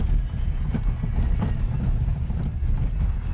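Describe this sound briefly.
A car driving on an unpaved gravel road, heard from inside the cabin: a loud steady low rumble of tyres and engine, with scattered short knocks and rattles.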